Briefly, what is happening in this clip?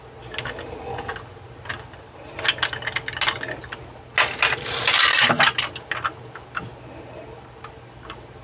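Small hard-plastic Kyutama toys being handled, giving scattered light clicks and taps.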